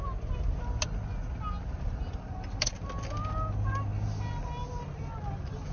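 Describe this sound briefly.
Jeep Gladiator driving on a dirt and gravel trail, heard from inside the cab: a steady low rumble of engine and tyres.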